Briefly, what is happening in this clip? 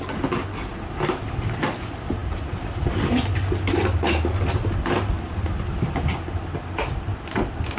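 Cardboard packaging and plastic hand-blender attachments being handled: irregular knocks, taps and rustles of the box flaps and parts being moved.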